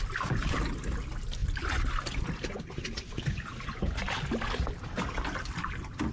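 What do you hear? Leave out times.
Seawater sloshing and trickling against the hull of a small outrigger boat, with scattered knocks and clatter as fishing floats and lines are handled on board.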